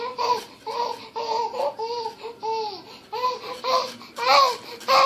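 Baby laughing in a quick run of short, high-pitched bursts, about two a second, the loudest near the end.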